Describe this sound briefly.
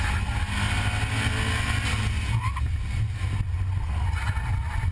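2006 VW GTI's turbocharged four-cylinder engine under hard throttle on an autocross run, its pitch rising and falling as the driver accelerates, shifts and lifts, over a heavy low rumble.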